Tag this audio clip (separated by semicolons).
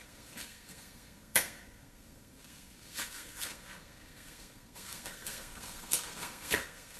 disposable; elastic; gloves; ktichen; rubber; stretching